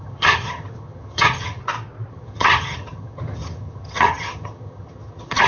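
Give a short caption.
Kitchen knife chopping large green chilies on a plastic cutting board.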